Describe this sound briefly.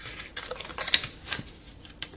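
Cardstock hinge being folded and creased back and forth by hand: paper rustling and scraping, with several short sharp clicks from the folds.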